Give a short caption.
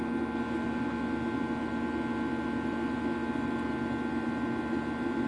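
Cabin noise of a Boeing 737-800 in flight: the steady drone of its CFM56 turbofan engines and the rush of air, with several steady whining tones over it.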